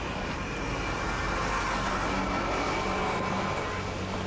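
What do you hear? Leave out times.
Road traffic noise, swelling and fading as vehicles pass.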